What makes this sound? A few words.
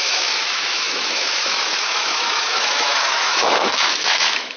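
firework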